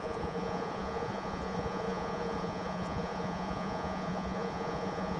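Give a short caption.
Cabin sound of a Bombardier CRJ-700's twin rear-mounted turbofans: a steady engine hum with several held tones while the jet stands on the runway.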